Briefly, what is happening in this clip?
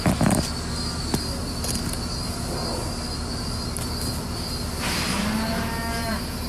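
Insects chirring steadily at a high pitch.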